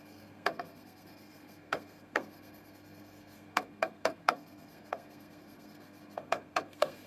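Stylus tapping and stroking on an interactive display screen during handwriting: a scattering of short, light clicks, several in quick succession about three and a half seconds in and again near the end.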